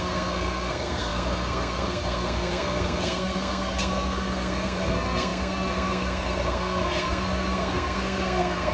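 Countertop blender running steadily, puréeing a salsa of pineapple, tomatillos and jalapeño, with a few faint clicks.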